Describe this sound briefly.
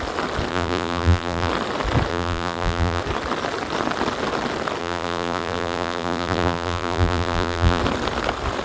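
Steady rain, an even hiss with no break.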